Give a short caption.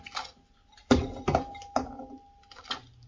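Chopped potatoes being dropped by hand from a glass bowl into a stainless steel pot: irregular knocks and clinks of potato pieces landing and the bowl tapping the pot, in clusters with pauses between.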